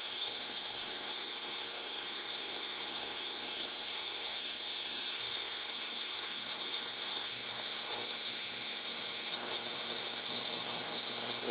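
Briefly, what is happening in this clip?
Electric tattoo machine buzzing steadily as its needle works into the skin.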